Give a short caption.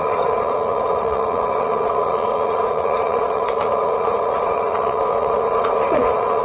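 Cassette tape playback through the small built-in speaker of a 1980s General Electric clock radio cassette recorder: a loud steady noise with a constant tone in it and a few faint clicks, the wordless stretch of a home-made test recording.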